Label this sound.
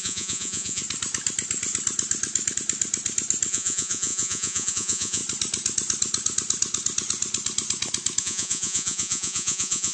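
engine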